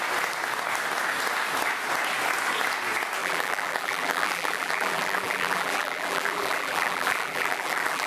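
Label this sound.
audience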